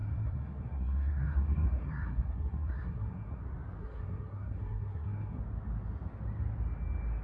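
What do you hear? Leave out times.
Outdoor ambience with birds calling over a steady low rumble.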